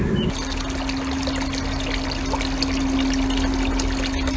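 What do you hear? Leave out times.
Water trickling and pouring over a steady low hum.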